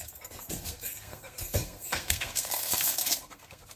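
A dog panting, with thin plastic vacuum-pack wrapping crinkling as it is peeled off a raw steak, strongest in the second half. A dull knock sounds a little before halfway.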